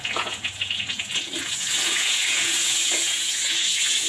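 Hot oil sizzling in a kadai with cumin seeds, a dried red chilli and bay leaves: the tempering spices crackle while a metal spatula stirs them. The sizzle swells and becomes louder about two seconds in.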